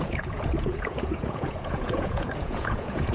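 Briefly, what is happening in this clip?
Seawater splashing and sloshing from a swimmer's kicks and arm strokes, heard from right at the water surface.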